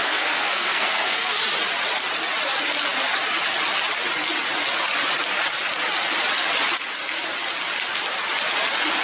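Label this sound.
rain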